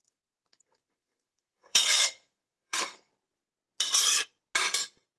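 A metal spoon scraping boiled sweet corn kernels out of a pot into a bowl. There are four short scrapes about a second apart, starting about one and a half seconds in.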